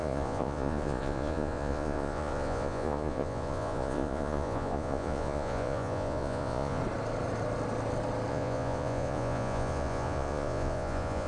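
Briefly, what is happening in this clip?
Suzuki DR motorcycle's engine running at a steady cruising pace on a dirt trail, under a heavy rumble of wind and track noise.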